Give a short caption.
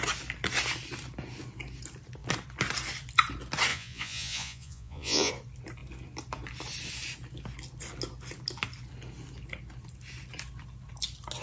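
A person eating: chewing, with a metal spoon clicking and scraping against a disposable plate.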